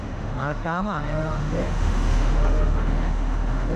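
A road vehicle passing close by: a low engine rumble and road noise swell to a peak about halfway through, then ease off.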